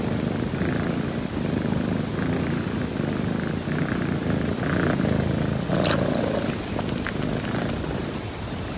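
Tabby kitten purring softly while dozing, a steady low purr that tapers off near the end, with a small click about six seconds in.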